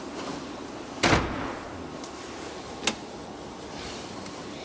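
A heavy thud at an elevator's swing landing door about a second in, then a lighter click and a sharp click over the next two seconds, as the door and its call-button panel are handled.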